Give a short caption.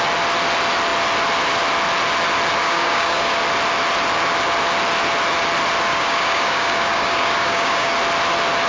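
Easystar RC plane's electric motor and pusher propeller running steadily under power: a constant whine over a heavy rushing hiss of air.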